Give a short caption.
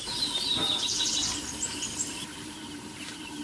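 Thick mutton curry bubbling and sputtering in a kadai over a wood fire.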